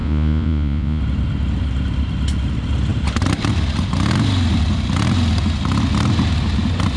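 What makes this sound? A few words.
motorcycle engine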